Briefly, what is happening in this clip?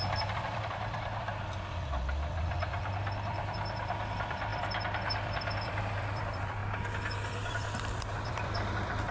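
Heavy diesel engine of earthmoving machinery running steadily under load.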